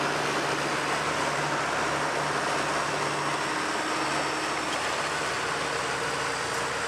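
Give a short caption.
Diesel tractor engine running steadily, loud, with a low even hum and no revving.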